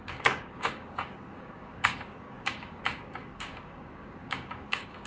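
Keys of a backlit gaming keyboard tapped in short, irregular clicks, sometimes several in quick succession, as the keys are pressed to steer a car in a driving game.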